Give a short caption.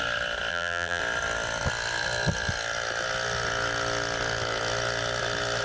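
A small motorcycle engine running at a steady, unchanging speed, with a few brief knocks along the way.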